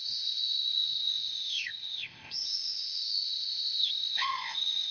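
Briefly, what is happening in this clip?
A person whistling shrilly at a flock of pigeons in flight.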